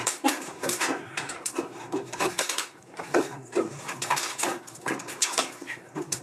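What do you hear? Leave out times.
Repeated knocks, clatter and creaking of a slatted wooden shipping crate being dismantled by hand, its slats and side panels pulled free, with a few squeaks along the way.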